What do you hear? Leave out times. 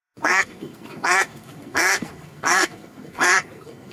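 Calls of several different birds in quick succession, cut one after another.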